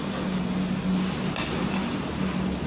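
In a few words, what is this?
spoon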